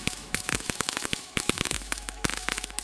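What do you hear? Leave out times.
Small Category 1 crackling fireworks (crackling bits) going off in a rapid, irregular string of sharp pops and cracks.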